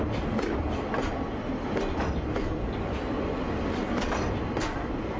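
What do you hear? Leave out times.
Limestone hopper wagons of a freight train rolling past close by: a steady rumble with frequent sharp clicks as the wheels cross rail joints.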